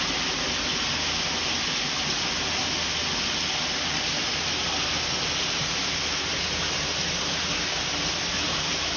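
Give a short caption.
Steady rushing of running water, with a faint low hum underneath.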